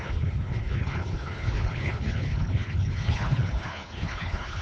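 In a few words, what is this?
jet engine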